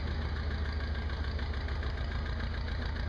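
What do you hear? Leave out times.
1979 Belarus 250 tractor's two-cylinder air-cooled diesel idling steadily just after a cold start, with a fast, even beat of firing pulses.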